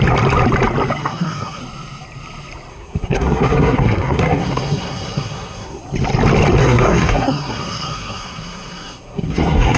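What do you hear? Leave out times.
Scuba diver breathing underwater through a regulator.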